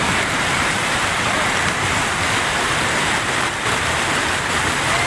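Steady rush of shallow river water flowing fast over a rocky bed, loud and unbroken.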